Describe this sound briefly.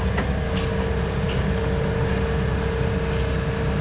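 Kubota combine harvester's diesel engine running steadily as the machine creeps forward on its rubber tracks.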